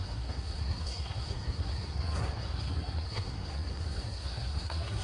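Insects trilling steadily at one high pitch, over a constant low rumble, with a few faint clicks.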